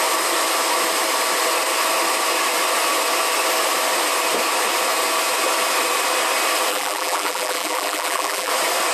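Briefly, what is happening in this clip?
Loud, steady airport background noise: an even rushing noise with faint steady hums running through it.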